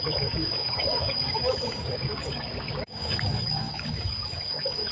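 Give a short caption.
Water trickling and splashing down the tiers of a stone garden fountain.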